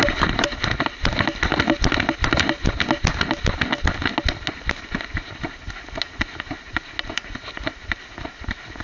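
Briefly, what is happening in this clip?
Rattle and rub of a small camera strapped to a moving dog.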